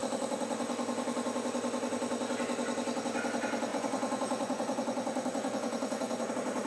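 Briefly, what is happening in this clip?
Vespa 2 hp belt-driven piston air compressor running steadily under test, its electric motor driving the pump and pumping air into the tank.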